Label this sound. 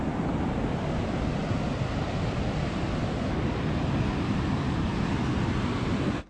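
waterfall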